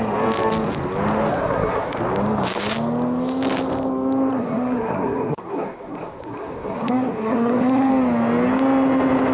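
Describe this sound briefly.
Arctic Cat snowmobile engine revving up and down over and over as it is throttled through deep snow.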